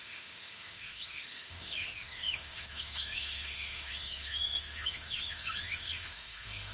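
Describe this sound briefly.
Many small birds chirping and whistling in short, quick notes throughout, over a steady high-pitched insect drone.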